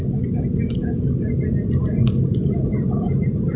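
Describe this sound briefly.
Steady low road and engine noise of a car driving slowly, heard from inside the cabin.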